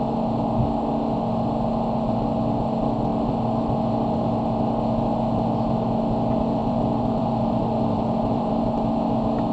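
A steady machine hum at a constant pitch and level, like an electric motor running, with no rise or fall.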